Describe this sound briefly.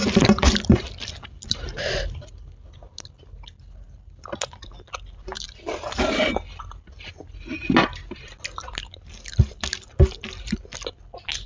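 Close-miked eating sounds: chewing and crunchy bites, with the wet squish of fingers mixing rice and dal. They come in irregular bursts with short pauses.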